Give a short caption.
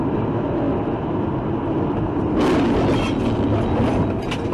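Loud road and wind noise inside a moving car, picked up by a dashcam microphone.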